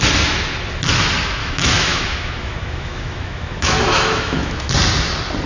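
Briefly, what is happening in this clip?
A basketball being dribbled on a hardwood gym floor.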